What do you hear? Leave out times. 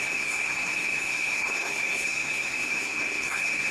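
Crickets chirring as one steady, unbroken high trill, over a faint hiss.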